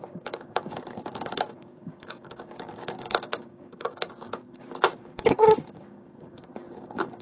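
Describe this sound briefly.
Small clicks and scrapes of a precision screwdriver turning out tiny screws inside a Samsung Galaxy Fold 3 phone, with fingers handling the internal parts.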